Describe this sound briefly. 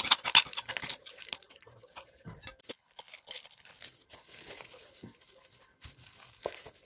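Kitchen knife chopping hard-boiled egg whites on a wooden cutting board: several runs of quick taps on the board with short pauses between them.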